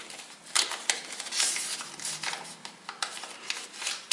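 A paper banknote and a small paper envelope rustling and crinkling as they are handled and folded together, with a few sharper crackles.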